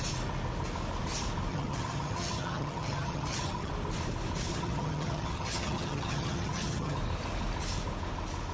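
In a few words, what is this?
forklift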